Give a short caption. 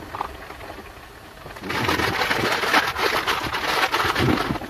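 Crinkling of a plastic food packet being handled, in two bursts.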